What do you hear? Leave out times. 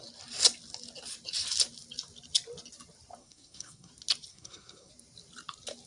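Close-up eating sounds: boiled crawfish shells cracking and being peeled by hand, mixed with chewing.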